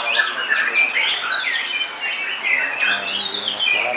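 White-rumped shamas (murai batu) singing: a dense run of quick, varied whistles and sliding notes, several phrases overlapping at once.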